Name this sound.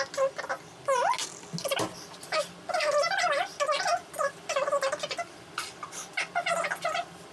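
cat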